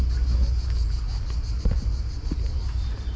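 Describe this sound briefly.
A steady high-pitched chorus of cicadas buzzing in the trees, over a low rumble on the microphone.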